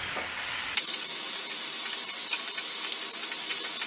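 Chopped onions and ginger-garlic paste sizzling in hot oil in a pan, the hiss growing louder and brighter from about a second in, with small clicks as a spatula stirs them.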